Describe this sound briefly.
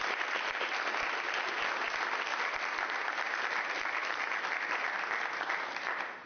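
Audience applauding in a lecture hall, steady and loud.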